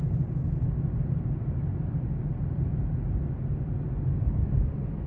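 Steady road and engine noise heard inside the cabin of a moving car: an even low rumble with a light hiss over it.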